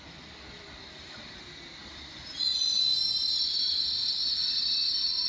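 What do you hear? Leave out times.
London Underground S Stock train braking into a platform: a low rumble with a faint falling whine.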